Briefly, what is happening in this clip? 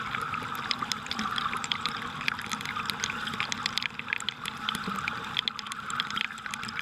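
Stream water splashing and trickling over rocks in a small cascade, heard close up: a steady rush with many small splashes.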